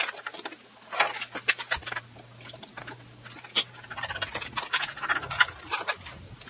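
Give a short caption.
Wiping and scrubbing with a rag on a pressure washer's frame: irregular rubbing and rustling with scattered clicks and knocks, over a steady low hum.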